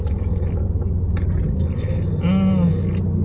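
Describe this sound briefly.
Sipping and swallowing a bottled chocolate latte.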